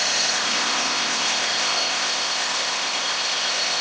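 Electric hand drill with a spade bit boring into melamine-laminated particleboard: the motor runs at a steady speed with a steady whine while the bit cuts through the board.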